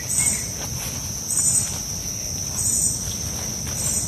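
Outdoor insect chorus: a steady high-pitched trill runs throughout, with a louder, higher pulsed call repeating about every 1.3 seconds.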